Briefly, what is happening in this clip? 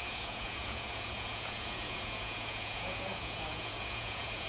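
A miniature steam locomotive stands on a turntable that is being pushed round by hand. There is a steady hiss with a high, even whine and a low hum underneath.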